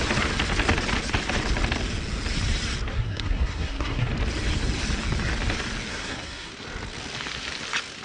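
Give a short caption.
Wind rushing over an action camera's microphone and a mountain bike's tyres rolling fast over a dirt trail, with rattling over bumps.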